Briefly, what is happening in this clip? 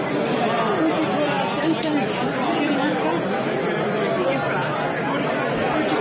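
Many people talking at once: steady, overlapping conversation chatter with no single voice standing out.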